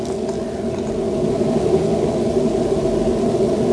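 A steady low hum with a faint whir, unchanging throughout: continuous background machine noise in the room.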